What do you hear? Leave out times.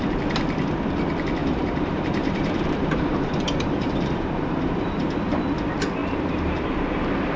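Hino PDG-KV234N2 city bus heard from inside while running: steady engine drone and road noise with scattered rattling clicks.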